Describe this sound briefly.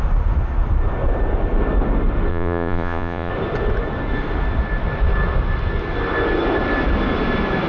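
Airbus A330-200 jet climbing out overhead after takeoff: a steady engine roar with a whining fan tone that slowly falls in pitch as the plane passes and moves away.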